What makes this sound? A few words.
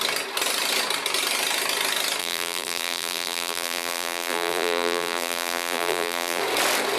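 tractor engine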